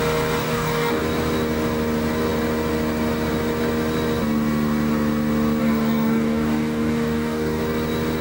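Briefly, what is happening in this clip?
Boat engine running at a steady speed: a continuous low drone whose pitch shifts slightly a few times.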